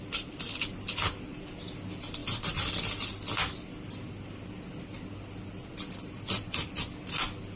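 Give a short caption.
Moringa drumstick pods being torn open by hand and their pulp scraped out on a plastic chopping board.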